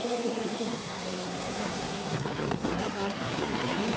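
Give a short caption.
3DR Solo quadcopter's motors and propellers droning, a steady, slightly wavering hum.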